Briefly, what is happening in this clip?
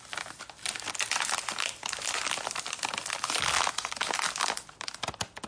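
Clear plastic film wrapping a pastry tray crinkling and crackling as it is handled and squeezed, in dense spells with short pauses.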